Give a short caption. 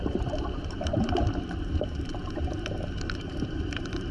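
Muffled underwater sound picked up by a submerged camera over a coral reef: a steady hum with many scattered clicks and crackles.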